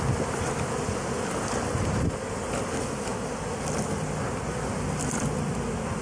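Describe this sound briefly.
Honey bees buzzing in a steady hum over the open hive's top bars.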